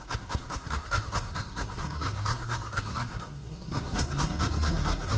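Fresh ginger being grated by hand on a metal grater: rapid, even rasping strokes of the root scraping across the steel teeth.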